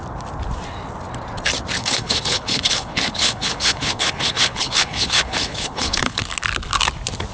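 Hand pruning saw cutting through a living conifer limb in rapid back-and-forth strokes, about four a second, starting about one and a half seconds in. There is a louder crack from the wood about six seconds in.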